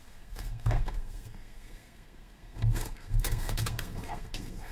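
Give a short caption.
Trading cards and their plastic wrapping being handled on a tabletop: crinkling and rustling with scattered clicks and several soft low knocks.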